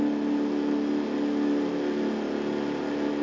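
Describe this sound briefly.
Boat's outboard motor running at a steady, unchanging speed: a constant engine drone.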